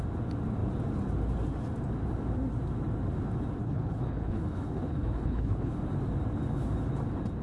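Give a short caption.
Nissan Diesel PKG-RA274KAN city bus running, a steady low diesel rumble with no change in pace.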